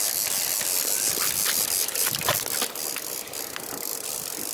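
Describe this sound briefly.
Fishing reel clicking and whirring in irregular runs while a hooked fish is worked on a heavily bent boat rod.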